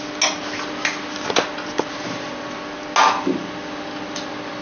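Scattered small clicks and taps of hands handling wires and crimp connectors inside an oil heater's plastic control housing, the loudest knock a little after three seconds in, over a faint steady hum.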